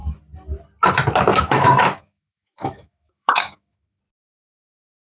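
Wooden toy play-food pieces being handled and set down: a couple of light knocks, then about a second of dense rattling clatter, then two short sharp clicks.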